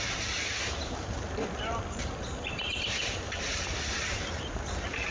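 Steady low rumble of outdoor background noise, with faint distant voices and a few brief high-pitched chirps about two and a half seconds in.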